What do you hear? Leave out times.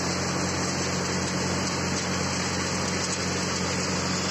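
Tractor-driven multicrop thresher running steadily: the Farmtrac tractor's diesel engine holds a steady hum under the dense, even mechanical rush of the threshing machine.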